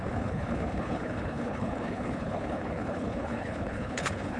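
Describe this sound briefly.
Steady running noise heard inside a Mercedes-Benz O-500RSDD double-decker coach cruising on the highway: tyre and road noise mixed with the engine's hum. A few short clicks or rattles cut through.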